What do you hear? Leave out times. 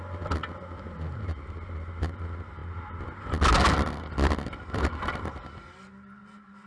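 On-board sound of a micro banger race car: its engine revving up and down, with metal scraping and clattering from contact with other cars.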